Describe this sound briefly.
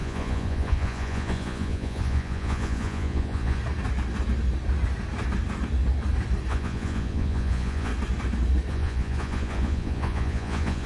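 A freight train rolling past at trackside, its cars' wheels clicking over the rail joints over a steady low rumble.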